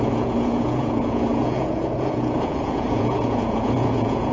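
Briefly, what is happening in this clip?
M816 military wrecker's six-cylinder diesel engine running steadily.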